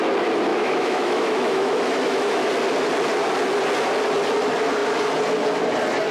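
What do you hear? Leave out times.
A pack of NASCAR Camping World Truck Series race trucks, V8 engines, running at speed past the trackside.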